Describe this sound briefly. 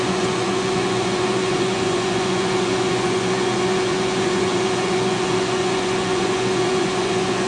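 T-fal air fryer running mid-cook, its fan giving a steady whir with a constant hum tone.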